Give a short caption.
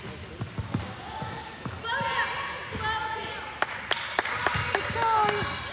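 Indistinct chatter of players and spectators echoing in a gym, with a basketball bouncing on the hardwood court.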